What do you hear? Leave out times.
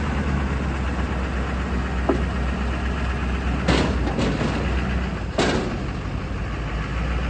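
Duramax 6.6-litre V8 turbodiesel pickup engine running and pulling under load in two spells as the truck drives up steel trailer ramps, with a few sharp knocks along the way.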